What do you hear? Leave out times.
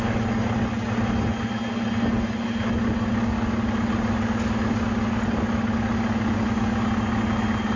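Diesel passenger train idling at the platform.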